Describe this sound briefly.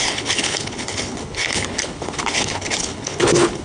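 Paper-backed fabric pieces and paper templates rustling and crinkling as they are handled, in faint, irregular crackles.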